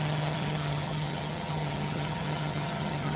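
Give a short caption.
TimberKing 2000 band sawmill running steadily as its water-lubricated band blade cuts through a red elm log.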